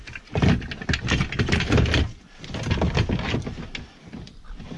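Plastic knocks, clunks and clicks as gear is handled and fitted into the hatch of a Hobie kayak, an irregular run of thumps that thins out near the end.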